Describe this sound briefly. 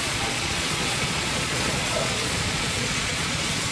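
Steady hiss of escaping steam from the class 01.10 steam locomotive 01 1066.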